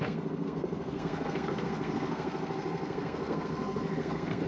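An engine running steadily at idle, a constant low drone, with a sharp knock right at the start and a few light clicks on top.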